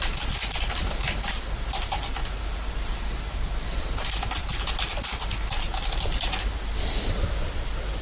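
Typing on a computer keyboard: two bursts of quick keystrokes, then a last keypress near the end, over a steady low hum.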